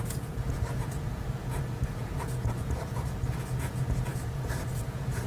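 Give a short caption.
Fine-tip marker pen writing on paper: faint, scattered scratches and small taps of the pen strokes over a low room hum.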